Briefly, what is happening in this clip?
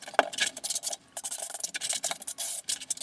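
Tiling work played back sped up: a steel notched trowel scraping and combing thinset mortar, with a dense run of rapid scrapes and small clicks from tools and tiles being handled.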